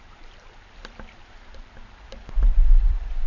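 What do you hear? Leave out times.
Flowing creek water picked up by an underwater camera.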